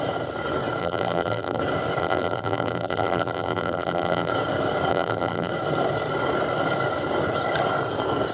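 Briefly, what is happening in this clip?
Hand-turned stone quern grinding maize and wheat, a continuous rough grating rumble of stone on stone.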